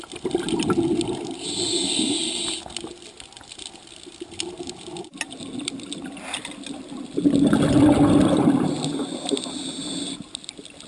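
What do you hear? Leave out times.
Scuba diver breathing through a regulator underwater.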